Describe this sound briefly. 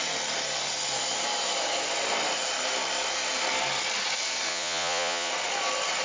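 Angle grinder cutting through a steel beam.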